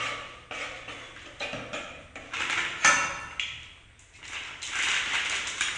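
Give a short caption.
Wire whisk beating pancake batter in a nonstick pot, its wires clicking and scraping against the pot in repeated quick strokes.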